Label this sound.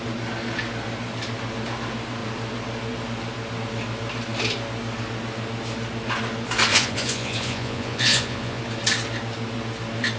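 engine parts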